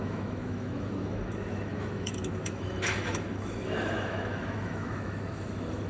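Steady low hum from a running Hario halogen beam heater as it heats water in a glass syphon flask, over a background of room noise. A few light clicks and a sharper clink of glassware come about two to three and a half seconds in.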